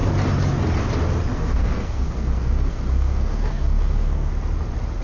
Kondopozhsky District, Republic of Karelia, Russia - Berezovka, quiet countryside
Binaural recordings. I suggest to listen with headphones and to turn up the volume
It was a warm afternoon in Berezovka, near Kondopoga, in the region of Karelia.
Recordings made with a Tascam DR-05 / from Lorenzo Minneci